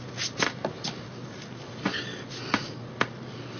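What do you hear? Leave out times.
Pencil on sketchbook paper: small scratches and sharp taps in short clusters of clicks, over a steady low hum and hiss.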